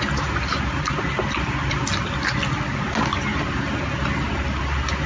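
Close-up eating sounds: wet chewing and mouth smacks, with scattered small clicks and one sharp click about three seconds in.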